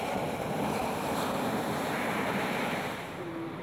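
Surf at the water's edge: a small wave breaking and washing up the beach, a steady rushing hiss that fades after about three seconds.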